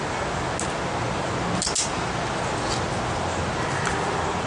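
Self-adjusting wire stripper squeezed on a black wire to pull the insulation back without cutting it: a faint click about a second in, then two sharp clicks close together about two seconds in.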